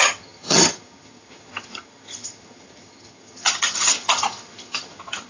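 Two sharp taps about half a second apart, the second the louder, then soft plastic crinkling and a few light ticks as a wrapped trading card is handled and unwrapped.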